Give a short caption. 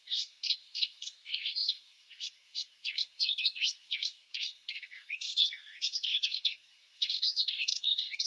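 Small birds chirping: a busy, unbroken run of short, high, quick calls and trills with brief pauses.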